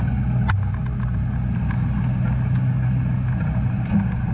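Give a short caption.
Isuzu NPS 4x4 truck's diesel engine droning steadily on the move, with a few knocks and rattles from the truck over the rough track.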